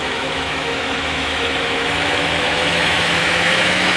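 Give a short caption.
Engine of a truck-mounted forklift running under load, growing steadily louder as the machine drives closer carrying a pallet of sod.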